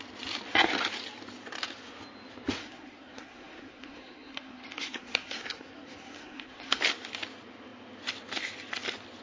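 Cardboard box flaps and a paper instruction booklet being handled: rustling and crinkling in short bursts, loudest about half a second in.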